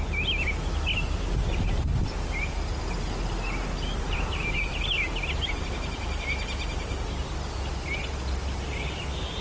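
Small songbirds chirping and twittering in quick, wavering phrases over a steady low rumble, with a brief low thump about two seconds in.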